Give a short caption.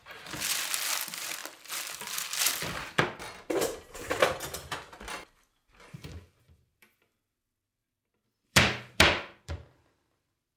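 Pots and pans clattering and scraping as a low kitchen cupboard is rummaged through.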